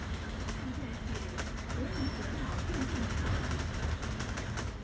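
Cabin ride noise of a Scania K310UD double-decker bus under way: a steady low rumble from its Scania DC9 engine and drivetrain, with frequent clicks and rattles from the body and fittings.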